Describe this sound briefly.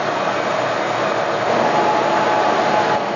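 Laser engraving machine running as it burns lines into an enamel whiteboard surface: a steady whir and hiss, with faint, brief high whines now and then.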